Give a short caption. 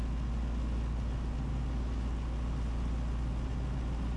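1932 Ford Model B's four-cylinder flathead engine running at a steady cruise, heard from inside the cabin with road noise and a deep, steady rumble.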